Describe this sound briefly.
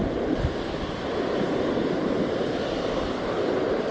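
Ocean surf washing onto the beach in a steady hiss.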